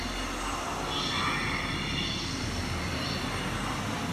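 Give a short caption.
Amusement ride in motion.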